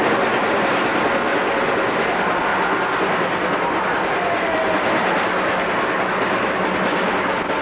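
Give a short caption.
Lo-fi raw black metal from a cassette demo: a dense wall of distorted guitar and drums.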